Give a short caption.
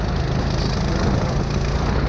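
Kart engine running continuously at racing speed, heard from on board the kart, with small drops in level as it comes off the throttle for corners.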